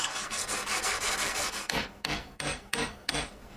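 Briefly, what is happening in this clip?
Jeweller's piercing saw cutting through a small metal strip.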